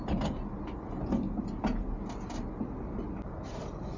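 Short knocks and clatter of pots and kitchen things being handled in a truck's side storage compartment, over a steady low rumble.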